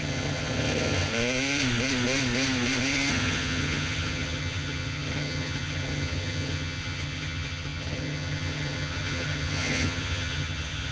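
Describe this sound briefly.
Dirt bike engine running under way, the revs climbing and dropping several times as it accelerates and backs off.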